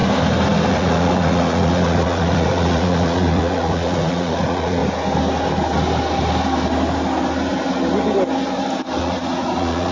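Sonalika DI 50 RX Supreme tractor's diesel engine running steadily under load while it tills a flooded paddy field with a rotary tiller, growing fainter as it moves off.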